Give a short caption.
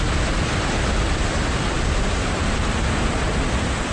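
Helmcken Falls rushing steadily, a dense, loud wash of water noise with a deep rumble underneath.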